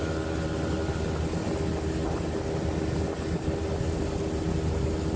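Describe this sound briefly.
Outboard motor running at a steady cruising speed, pushing a small aluminium boat across the water: a constant engine note over a steady rush of noise.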